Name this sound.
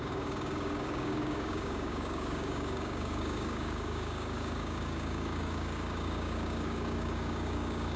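engine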